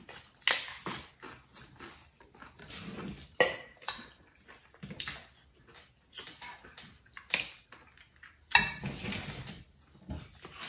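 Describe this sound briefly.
Eating at a table: corn tostadas crunching as they are broken and bitten, with chewing and plates and cutlery clinking in short, sharp clicks.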